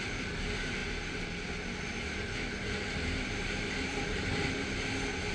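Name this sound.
snowmobile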